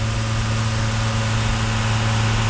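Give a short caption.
John Deere 7810's six-cylinder diesel engine running steadily under load while pulling a moldboard plow, growing louder as the tractor approaches.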